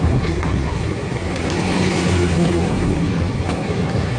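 A motor vehicle's engine running steadily close by, with a low hum that swells a little in the middle. There are a few light clicks of utensils at the cart.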